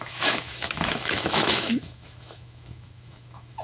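A capuchin monkey rummaging inside a glossy gift bag: crinkling rustles through the first two seconds, mixed with a few faint short squeaks from the monkey. After that it goes quieter, with scattered small rustles and one more faint squeak near the end.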